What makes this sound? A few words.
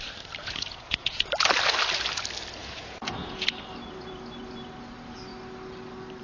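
splash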